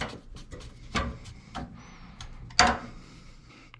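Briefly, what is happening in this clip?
Screwdriver and screws clicking and scraping against a steel PC case while the motherboard is screwed down.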